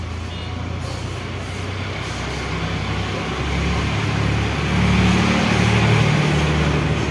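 Hot air rework station blowing, a steady rushing hiss over a humming fan motor, as it heats a small surface-mount resistor to desolder it. It grows louder about three and a half to four and a half seconds in.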